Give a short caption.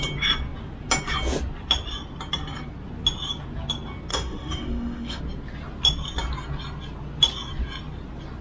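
Spoons and bowls clinking irregularly as people eat, many light sharp clinks one after another.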